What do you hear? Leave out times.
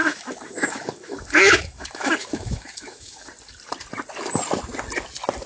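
Small flock of ducks, Itik Pinas among them, quacking and chattering on and off as they swim and dabble.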